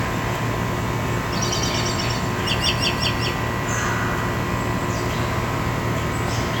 Soundscapes > Nature
AMBRurl Birds, Faint Room Tone Buzzing, Light Breeze Through Trees Nicholas Judy TDC
Birds chirping with faint room tone buzzing and light breeze through trees.